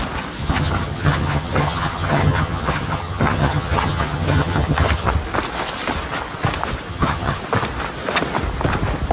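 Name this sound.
footsteps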